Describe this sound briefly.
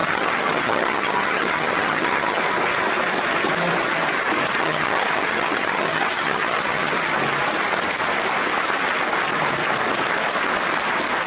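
Large theatre audience applauding steadily, a dense continuous clapping that holds at an even level throughout.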